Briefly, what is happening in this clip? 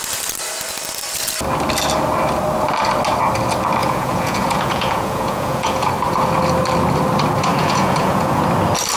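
Light metallic clicks and taps of pliers and a screwdriver on solid copper wire and the terminal screws of a three-way toggle switch as the wires are hooked on and tightened. The clicks come scattered.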